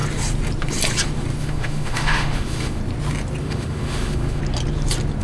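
People chewing and biting food, with scattered small clicks of chopsticks against bowls and dishes.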